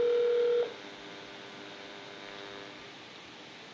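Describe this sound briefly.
Telephone ringback tone heard on an outgoing call.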